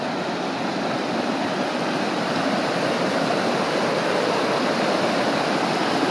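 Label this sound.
stream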